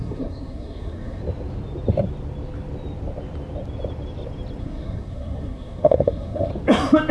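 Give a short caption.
Outdoor rural ambience with a faint, wavering high trill in the distance.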